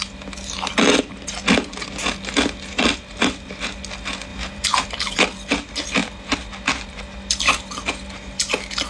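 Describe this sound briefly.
Thin, clear ice being bitten and chewed up close: many sharp cracks and crunches in irregular clusters, over a faint steady hum.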